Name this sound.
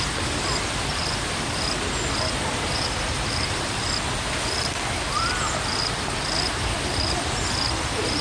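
insect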